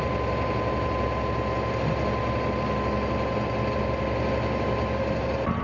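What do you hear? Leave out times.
Big John 65-inch tree spade truck running, its engine drone carrying a steady high whine as the hydraulics work the spade.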